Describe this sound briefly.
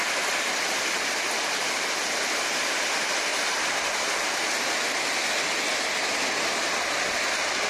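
Small ocean waves breaking and washing up a shallow sandy beach.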